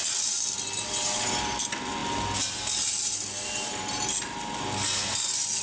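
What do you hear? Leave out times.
Multi-lane automatic granule filling and packing machine running.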